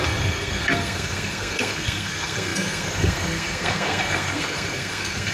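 Pithas frying in oil in a metal wok, a faint steady sizzle, with a spatula clinking sharply against the pan twice, about one and two seconds in.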